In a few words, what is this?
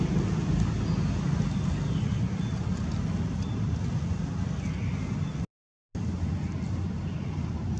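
ambient noise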